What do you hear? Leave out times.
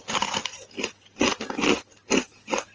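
A person biting and chewing chunks of hard, frosty ice: a fast, dense run of sharp crunches with only brief pauses between bites.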